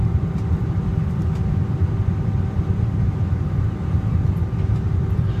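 Steady cabin noise inside a Boeing airliner in flight on its approach: a low rumble of the engines and airflow, with a faint steady hum above it.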